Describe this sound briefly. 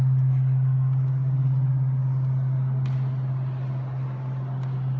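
A loud, steady low drone that holds one pitch without a break, with a few faint clicks over it.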